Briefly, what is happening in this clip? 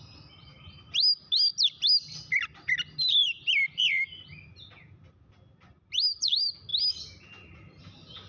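Oriental magpie-robin (kacer) singing.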